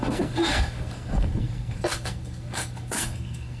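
A few sharp clicks and knocks, the loudest a little after three seconds in, as a painted glass jar is handled and lifted from the table, over a steady low hum.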